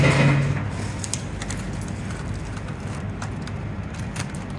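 Scissors cutting through a plastic rhinestone transfer sheet, with scattered small clicks and crinkles of the sheet being handled.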